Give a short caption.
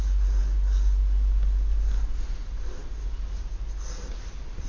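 Marker nib scratching across paper in a quick series of short, irregular strokes as hair is sketched in. A steady low hum runs underneath.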